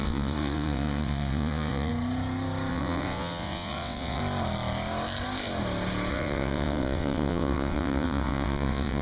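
Mud truck's engine running hard, loud and continuous, its pitch dipping a little before the middle, then rising and falling before it settles back to a steady note.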